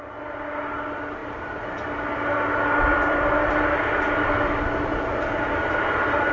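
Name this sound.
jet airliner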